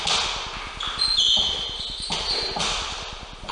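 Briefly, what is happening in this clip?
Fives rally: the hard ball struck by gloved hands and hitting the court walls in sharp cracks at irregular intervals.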